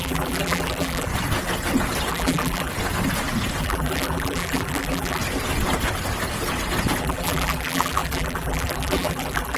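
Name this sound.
water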